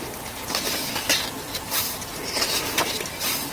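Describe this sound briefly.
Pages of a small paper booklet being turned one after another by hand: a string of brief, irregular paper rustles and flicks.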